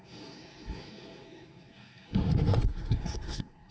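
A faint hiss, then a bit over two seconds in a burst of loud knocks and rubbing, the loudest knock near the end: handling noise as the phone camera is lifted off a stone countertop and held in the hand.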